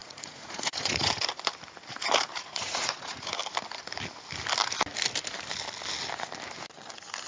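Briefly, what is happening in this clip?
Aluminium foil tape and a flexible aluminium foil duct crinkling and rustling as they are handled, peeled and pressed around a pipe, in irregular crackles throughout.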